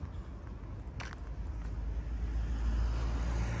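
Road traffic noise: a low rumble and hiss that grow steadily louder, as of a vehicle approaching on the road, with a single short click a little after a second in.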